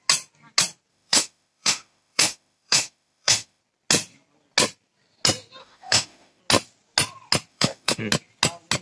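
Ball-peen hammer striking the top of a thin stake, driving it into packed dirt: about twenty sharp strikes, roughly two a second at first, quickening to three or four a second over the last couple of seconds.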